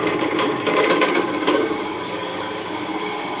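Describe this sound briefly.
Drill press running with its twist bit cutting through a steel knife tang.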